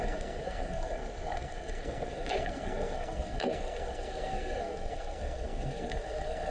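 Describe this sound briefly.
Muffled underwater water noise heard through a submerged camera housing.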